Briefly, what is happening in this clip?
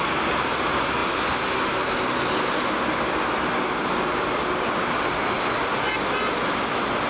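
Jet engines of an Airbus A320-family airliner climbing out after takeoff.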